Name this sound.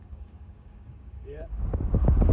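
car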